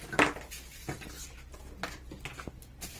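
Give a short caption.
Kitchen knife chopping leafy green herbs on a plastic cutting board: quick, uneven taps of the blade on the board.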